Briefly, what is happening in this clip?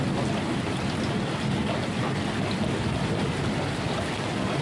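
Steady rain falling.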